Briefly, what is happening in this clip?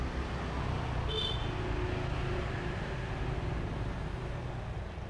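Street traffic: motorbikes and cars passing on the road, a steady engine rumble.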